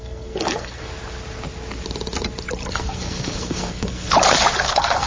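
Water splashing as a hooked smallmouth bass thrashes at the surface beside the boat while it is being landed by hand: a short splash about half a second in and a louder, longer splash near the end.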